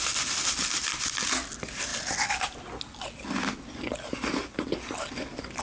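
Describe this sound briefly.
Chewing and mouth sounds of a man eating jackfruit stewed in coconut milk, close to the microphone: many small irregular clicks and smacks.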